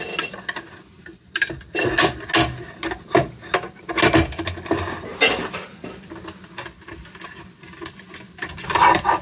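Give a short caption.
Metal parts of an old tin kerosene lantern being handled and fitted together by hand: many light clicks and taps with scraping of metal on metal, in bursts with short pauses.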